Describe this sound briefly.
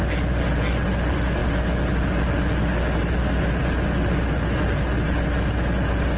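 Helicopter engine and rotors running, heard from inside the cabin as a loud, unchanging drone with several constant tones.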